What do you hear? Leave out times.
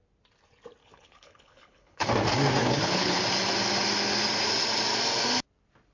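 Scattered light knocks and taps of kitchen handling on a wooden cutting board and countertop.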